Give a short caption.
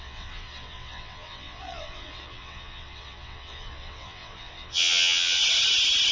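Scania truck's diesel engine running low and steady as it creeps through a tight turn.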